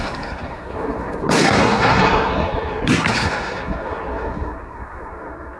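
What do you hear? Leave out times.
Dragon DSO DR-500 78-shot firework cake firing: a dozen or so separate shots, each a sharp bang that fades away.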